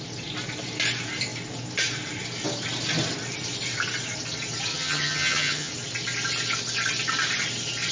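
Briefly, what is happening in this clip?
Large wok over a gas burner: a steady low hum and hiss of the burner and heating oil, with a metal wok spatula scraping and clinking against the steel.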